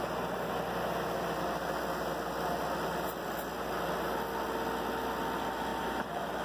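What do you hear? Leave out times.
Bobcat 753 skid-steer loader's diesel engine running steadily, with a steady whine coming in and dropping out several times as the hydraulics work the loader arms and bucket.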